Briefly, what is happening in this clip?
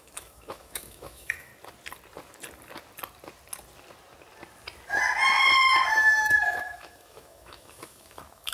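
Close-miked chewing and lip smacks of someone eating rice by hand.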